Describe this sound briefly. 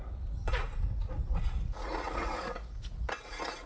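Several short scraping, rustling handling noises over a steady low rumble.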